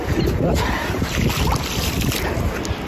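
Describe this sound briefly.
Wind noise rumbling on a handheld phone's microphone.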